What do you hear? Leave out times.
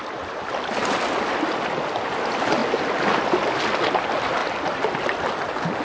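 Ocean surf washing in over shallows.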